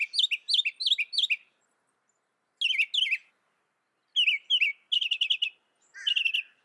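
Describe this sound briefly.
Northern mockingbird singing.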